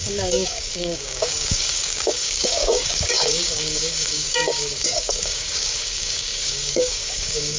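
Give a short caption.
Shallots, diced potato and green chillies sizzling in hot oil in a large hammered metal pan, stirred with a slotted metal spoon that clicks and scrapes against the pan.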